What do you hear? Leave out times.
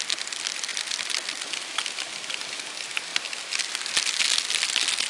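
Steady rain falling in a forest, an even hiss throughout.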